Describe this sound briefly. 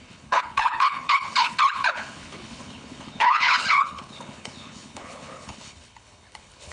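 Asian elephant calves chirping in happy greeting: bouts of rapid, high squeaky pulses.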